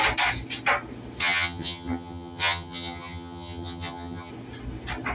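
Clothes dryer running: a steady low hum from the motor and drum, with irregular sharp clicks and knocks over it, the loudest about half a second, a second and a half and nearly two and a half seconds in.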